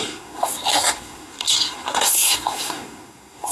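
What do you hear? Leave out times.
Pages of a large photobook being turned by hand: paper rustling and flapping in a series of short, separate rustles.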